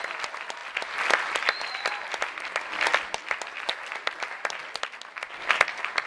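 Audience applauding: many hands clapping at once, with scattered louder claps.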